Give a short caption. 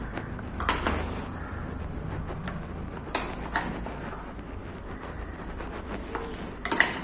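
Plastic spoon stirring mashed banana into milk-soaked flattened rice in a ceramic bowl, with soft wet stirring and a few sharp clicks where the spoon knocks the bowl's side.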